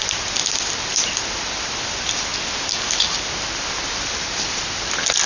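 Small plastic sweet wrapper crinkling in short, scattered crackles as it is handled and unwrapped by hand, with a denser burst of crinkling near the end.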